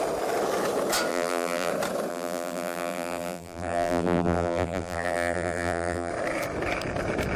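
Skateboard wheels rolling over pavement: a steady rolling rumble with a few light clicks, dipping briefly about three and a half seconds in.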